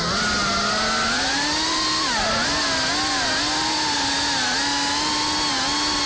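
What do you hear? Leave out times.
FPV quadcopter's brushless motors and propellers whining, recorded from the onboard camera.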